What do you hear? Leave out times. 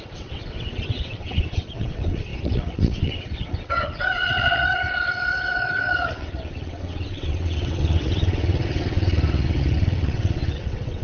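River cruise boat's motor running low and steady as the boat passes with its wake.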